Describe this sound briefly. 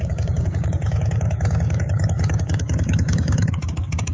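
Custom Harley-Davidson chopper's V-twin engine running with a fast, uneven exhaust beat as the bike moves off at low speed.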